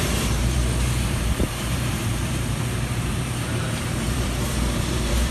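Air conditioner blower fan running steadily on its newly replaced motor, a low even hum with airy rush: the unit running normally again after the motor change. One brief click about one and a half seconds in.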